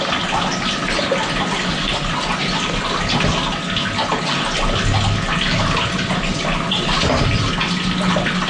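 Steady background hiss with a faint hum, broken by a few soft knocks and handling sounds as a PCP air rifle is lifted onto its rest and a small box is picked up. The clearest knocks come just after the start and about seven seconds in.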